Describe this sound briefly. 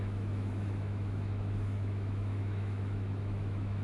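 Steady low hum with a light hiss behind it, unchanging throughout.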